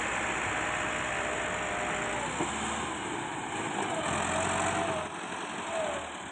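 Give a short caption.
Massey Ferguson 385 tractor's Perkins diesel engine running.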